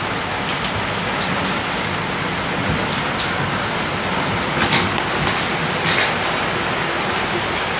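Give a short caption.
Steady rain falling, with a few sharp taps of drops or knocks standing out now and then.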